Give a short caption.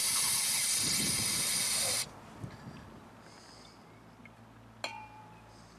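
Aerosol brake cleaner spraying through its straw nozzle onto a brake caliper.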